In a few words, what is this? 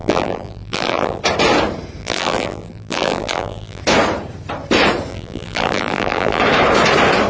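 metal impacts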